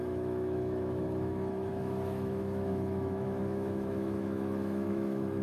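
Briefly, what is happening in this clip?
A fishing boat's engine idling.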